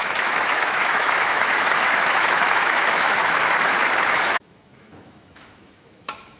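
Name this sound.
crowd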